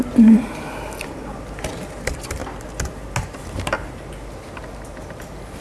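Laptop keyboard being typed on: a scatter of short key clicks over the first few seconds, then only a few isolated clicks. A brief low voice sound comes just after the start.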